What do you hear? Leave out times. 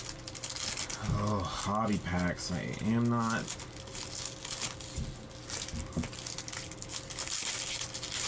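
Foil trading-card pack wrappers crinkling and tearing as packs of Bowman baseball cards are ripped open and the cards handled, in irregular sharp crackles, over a faint steady hum.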